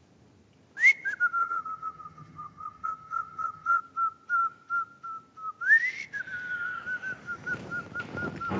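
Whistling in two long warbling phrases. Each opens with a quick upward swoop, then holds one high pitch with a fast, even pulsing wobble, the second starting about five and a half seconds in.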